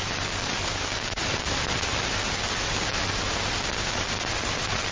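Old-film soundtrack noise added as an effect: a steady hiss over a faint low hum, with scattered crackles and pops and a brief dropout a little over a second in.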